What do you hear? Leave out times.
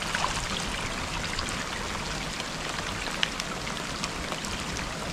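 Steady rain falling, with many small individual drop hits heard through it.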